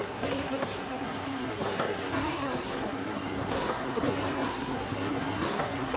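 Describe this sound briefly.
Liquid jelly packaging machine running.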